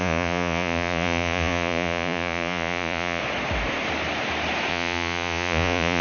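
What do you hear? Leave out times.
Sea surf breaking and washing up a sandy shore.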